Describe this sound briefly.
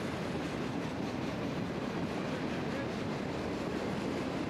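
Freight train of autorack cars rolling past: steady wheel-on-rail noise with clickety-clack from the cars' wheels over the track.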